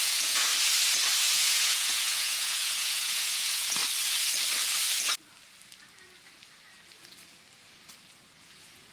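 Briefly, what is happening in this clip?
Sliced onions sizzling loudly in hot oil in a kadai, with a few scrapes of a metal spatula stirring them.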